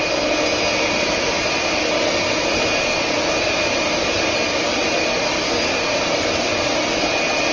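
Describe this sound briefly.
Electric hand mixer running steadily, its beaters whisking cake batter in a bowl; the motor spins up as it is switched on.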